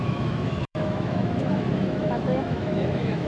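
Busy city street ambience: a steady traffic rumble under a murmur of distant voices, broken by a brief dropout about half a second in.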